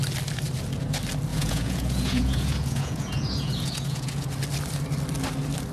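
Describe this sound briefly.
Hands crushing and crumbling lumps of sand-cement mix in a shallow basin of water: a dense, continuous run of gritty crunches and crackles as the chunks break apart.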